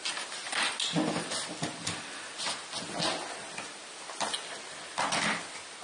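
Plastic extension lead and its cable being handled and coiled: a series of irregular clicks and knocks, with the sharpest near the end.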